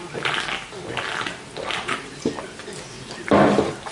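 A person gulping a drink from a can, swallowing repeatedly about twice a second, with a louder sound near the end as the drinking stops.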